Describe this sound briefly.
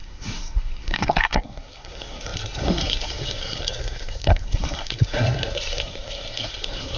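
Underwater sound through an action camera's housing as a freediver dives.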